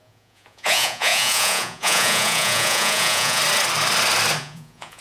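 Milwaukee 12-volt cordless drill/driver boring into a wooden block with a spade bit in second gear, starting with a rising whine about a second in, cutting out briefly near two seconds and again near the end before starting again. The drill keeps stopping because it is in the wrong, faster gear and is struggling under the load.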